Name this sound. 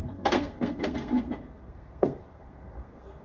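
pouring water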